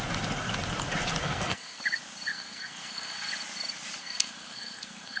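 Car rolling slowly over a rough dirt track, a low rumble with irregular bumps, cutting off abruptly after under two seconds. Then a quieter stretch with a few faint, short calls of European bee-eaters and a faint, high, evenly repeating tone.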